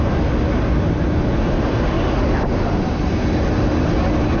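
Steady airport ramp noise beside a parked airliner: a constant mechanical hum with a thin high whine over a broad rushing noise, unchanging throughout.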